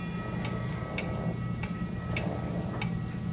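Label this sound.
wall clock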